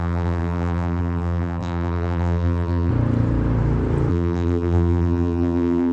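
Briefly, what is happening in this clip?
Road traffic.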